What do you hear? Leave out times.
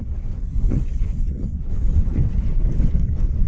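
Car driving over a snow-covered road, heard from inside the cabin: a steady low rumble with frequent irregular small knocks and bumps.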